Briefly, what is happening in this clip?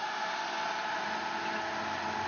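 Liebherr HS882 crawler dragline's diesel engine running steadily under load while the machine hoists and slews its drag bucket, a steady mechanical drone with several held tones.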